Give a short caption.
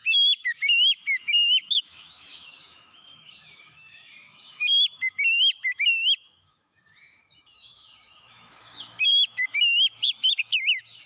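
Oriental magpie-robin singing loudly.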